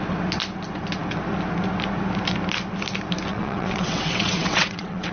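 Thin plastic protective wrap being handled and peeled off a new Amazon Echo Plus speaker, crinkling with scattered sharp crackles and a short rustle a little before the end. A steady low hum runs underneath.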